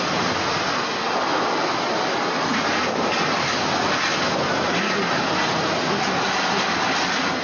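Typhoon wind and rain: a loud, steady rushing noise that starts suddenly, with stronger gusts surging repeatedly from about two and a half seconds in.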